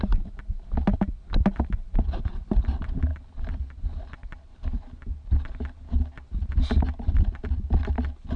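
Irregular low rumble of wind and handling on the camera microphone of a walking person, with scattered footsteps and crunches on a grassy dirt trail.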